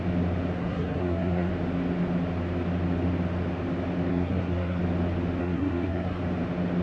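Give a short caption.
Electric fan running steadily on a strong setting: a constant rush of air over a steady low motor hum.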